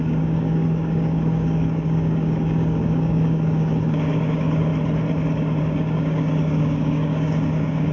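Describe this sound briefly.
Combine harvester with a 220 hp turbo diesel engine running steadily under load while cutting and threshing rice, a constant loud machine drone.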